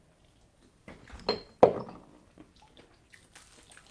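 Close-miked eating sounds: two sharp knocks about one and a half seconds in, the second the loudest, then faint crackling as a crispy fried chicken wing is bitten into.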